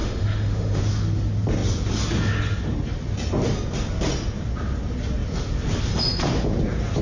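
Irregular thuds and slaps of boxing gloves and footwork on the ring canvas during a sparring round, many short knocks in quick uneven succession.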